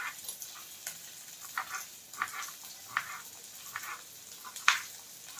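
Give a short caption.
A knife cutting a tomato on a wooden chopping board.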